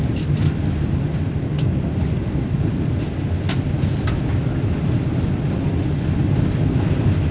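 Passenger train heard from inside the carriage while moving: a steady low rumble from the running gear, with a few sharp clicks and ticks in the first half.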